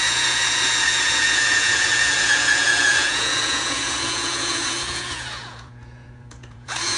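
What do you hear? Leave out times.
Cordless drill/driver driving a wood screw up through a wooden plaque into a wooden model: two short spurts.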